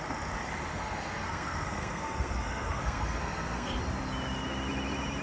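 Outdoor ambience by a river: a low rumble like wind on the microphone that gusts about two seconds in. A steady low engine hum comes in at about the same time, and a few short, high bird chirps follow near the middle and end.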